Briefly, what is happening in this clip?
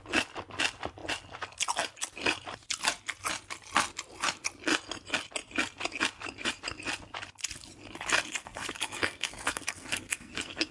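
A person chewing and biting food close to the microphone: a long run of quick crunching clicks.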